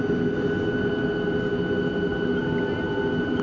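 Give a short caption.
Boeing 737-700's CFM56-7B jet engines heard inside the cabin over the wing at low taxi power: a steady drone and whine made of several held tones, not rising or falling.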